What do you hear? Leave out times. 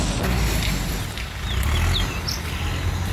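Outdoor roadside background.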